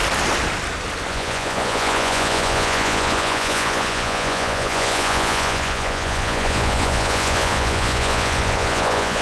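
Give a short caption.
Small waves washing against a lake shore, with wind buffeting the microphone.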